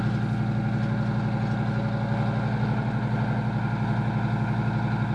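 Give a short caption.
Type 90 tank's V10 two-stroke turbodiesel engine idling steadily and heavily.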